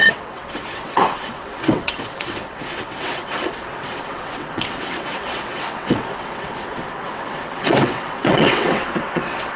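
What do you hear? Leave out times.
Glass bottles and jars being picked up and set down on a kitchen cupboard shelf: an irregular run of knocks and clinks, some with a short glassy ring.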